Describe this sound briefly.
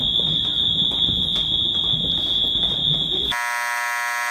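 A Wheelock MT fire alarm horn sounds a steady, continuous high-pitched tone over the shuffle of people walking down stairs.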